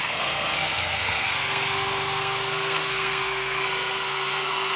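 Corded electric hand drill running steadily at full speed, its spinning brush scrubbing stubborn carbon deposits out of the combustion chamber of a Honda Tiger motorcycle cylinder head. A constant motor whine under a harsh scratchy hiss.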